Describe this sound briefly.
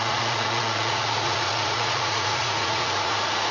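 Treadmill DC drive motor spinning up under a potentiometer speed control.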